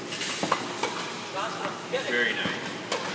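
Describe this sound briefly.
Tennis balls being hit by racquets and bouncing on an indoor court: a handful of sharp pops at irregular intervals.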